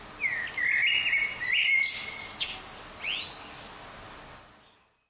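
Birds chirping outdoors: a brief hiss, then a run of short chirps, then one upward-sweeping call near the end, before the sound fades out.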